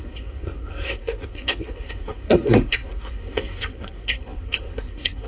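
Scattered small clicks and taps of chopsticks on a bowl as someone eats, with two louder knocks a little before the three-second mark, over a steady low rumble.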